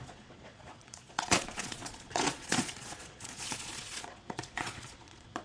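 Clear plastic shrink-wrap being torn off a trading-card box and crinkled in the hand: irregular crackles and snaps starting about a second in.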